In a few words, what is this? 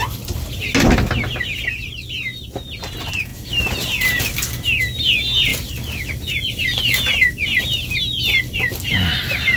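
chicken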